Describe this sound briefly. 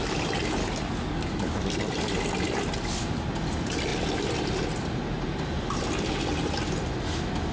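Two-nozzle electric liquid filling machine running in automatic mode.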